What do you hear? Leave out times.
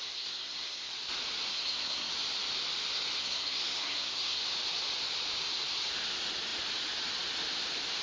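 A waterfall rushing.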